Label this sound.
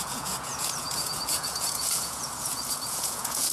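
rustling undergrowth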